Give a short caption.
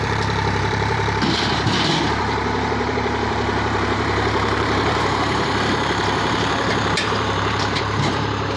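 Massey Ferguson tractor's diesel engine running steadily under load as it pulls a land leveller.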